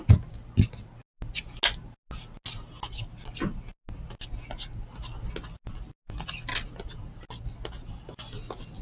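Trading cards being handled and flipped through one by one: soft rustles and light clicks at irregular intervals, with a sharper click about one and a half seconds in.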